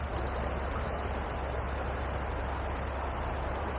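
Steady rushing of shallow river water running over gravel, with a faint high bird chirp about half a second in and another around three seconds in.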